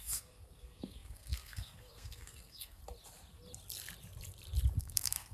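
Salt sprinkled by hand into a wide cast-iron pan of broth, landing in a light patter, among soft knocks and low thumps; the loudest thump comes about four and a half seconds in.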